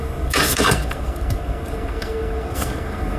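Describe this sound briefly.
Toy cars and their packaging being handled: scattered clicks, taps and short plastic rustles at irregular intervals.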